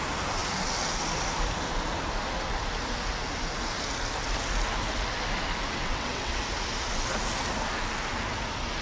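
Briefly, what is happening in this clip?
Road traffic on a wet street: cars passing with a steady hiss of tyres on wet asphalt.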